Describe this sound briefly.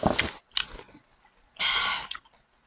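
Close-miked slurping and chewing of ramen noodles, in a string of short wet bursts.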